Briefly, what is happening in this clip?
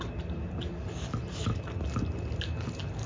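Close-miked chewing and wet mouth sounds of eating rice and egg curry by hand, with scattered soft clicks and smacks.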